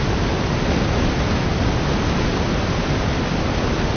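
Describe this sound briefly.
Steady sizzling of garlic, shallots and shrimp frying in butter in a skillet.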